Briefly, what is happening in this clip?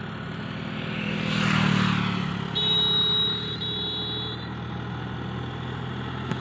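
John Deere tractor's diesel engine running steadily while hauling a heavy sugarcane load on two trailers.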